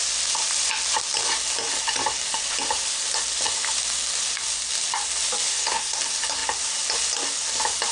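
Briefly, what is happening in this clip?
Sliced onion, carrot and green onion sizzling in oil in a nonstick wok. Two wooden spatulas stir and toss them, with a steady hiss and frequent irregular scrapes and taps of wood on the pan.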